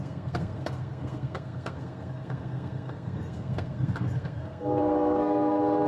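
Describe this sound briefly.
Steam locomotive whistle sounding a chord of several tones at once.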